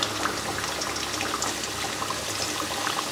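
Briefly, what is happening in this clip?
Thekua dough pieces, just dropped into hot oil, deep-frying: a steady bubbling sizzle with small crackles.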